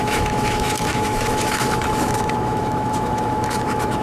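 Paper rustling with light scattered ticks as a paper-doily envelope is handled and the pages of a handmade paper journal are turned by hand.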